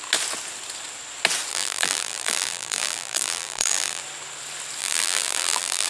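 A large knife blade chopping at the forest floor in sharp separate blows, about seven of them, roughly one every half second. Dry leaves rustle near the end.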